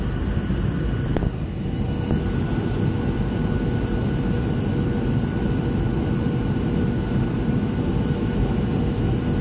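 Steady cabin noise of a jet airliner on its landing approach: engine drone and airflow rush with a faint steady whine. A sharp click sounds about a second in.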